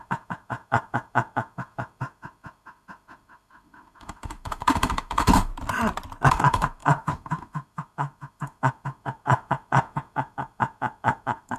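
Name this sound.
laughter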